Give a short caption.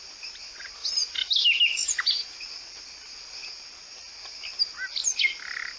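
Lawes's parotia calling: several short bursts of rapid, sharp repeated notes, the last a fast buzzy trill, over a steady high-pitched background drone.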